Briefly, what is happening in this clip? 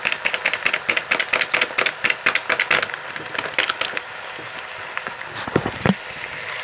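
Diced carrot and onion sizzling in oil in a hot kazan while being stirred with a metal spoon.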